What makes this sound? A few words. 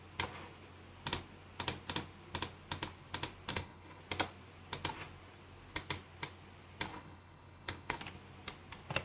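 computer mouse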